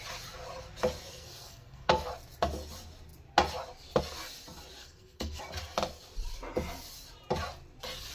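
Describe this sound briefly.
A wooden spatula stirs and scrapes a crumbly mix of ghee-roasted gram flour and sugar around a non-stick frying pan. Irregular sharp knocks come where the spatula strikes the pan.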